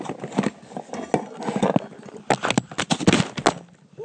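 Handling noise of a plastic fashion doll worked close to a phone microphone: irregular clicks, taps and rustling, busiest in the second half.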